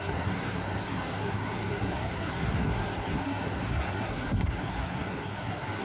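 Steady low hum and rumble of background noise, with one low thump a little over four and a half seconds in.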